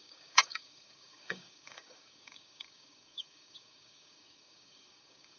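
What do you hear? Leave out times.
A spinning reel and rod being handled in a wooden canoe: scattered sharp clicks and light knocks.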